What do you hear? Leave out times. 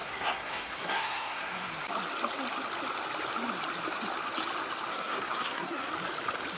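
Shallow stream running over rocks, a steady rushing and trickling, with scattered sharp clicks and knocks.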